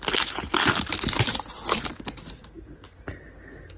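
Crinkling and tearing of a trading-card pack wrapper being opened and handled, busy for about a second and a half and then dying down to faint handling noise with a single click near the end.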